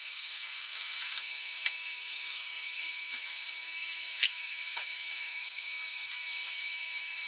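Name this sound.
arc welder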